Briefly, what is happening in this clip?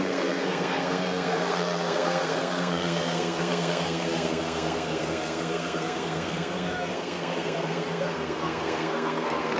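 Speedway motorcycles, 500 cc single-cylinder methanol engines, racing round a dirt oval: a steady, loud engine drone whose pitch slowly rises and falls as the bikes go through the bends and straights.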